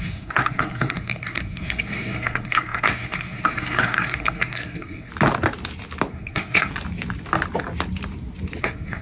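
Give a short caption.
Blocks of gym chalk being crushed and crumbled by hand in a plastic tub: irregular crisp cracks, crunches and crumbling.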